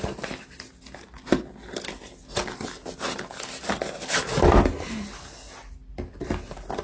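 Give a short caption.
Microphone packaging being opened by hand: irregular rustling, tearing and crinkling of paper and plastic, with a couple of sharper knocks as the box and its contents are handled.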